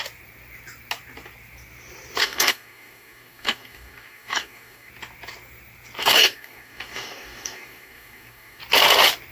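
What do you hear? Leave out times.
Irregular light clicks and rustles of a yarn needle and yarn being worked through the plastic needles of an Addi Express circular knitting machine while casting off, with a few longer, louder rustling bursts along the way.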